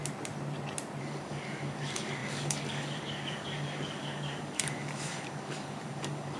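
Close-up eating sounds: chewing with sharp mouth clicks and crunches, over a low hum that cuts in and out. A short run of rapid ticking comes about two and a half seconds in and lasts about two seconds.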